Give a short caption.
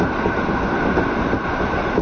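Running noise of a moving electric train heard from inside the carriage: a steady rumble of wheels on rail with a thin steady whine above it.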